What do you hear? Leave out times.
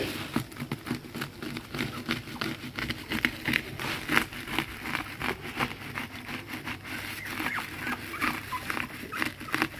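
Three-week-old Toy Fox Terrier puppies whimpering and squeaking.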